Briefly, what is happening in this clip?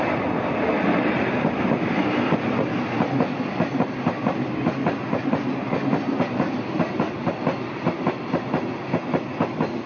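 Freight train of loaded hopper wagons rolling past close by, the wheels clicking over the rail joints in a rapid, even rhythm over a steady rumble.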